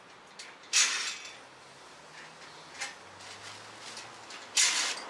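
Plastic wrapping on a motorcycle shipping crate being pulled and torn open: two loud rustling rips about four seconds apart, with a few fainter rustles between.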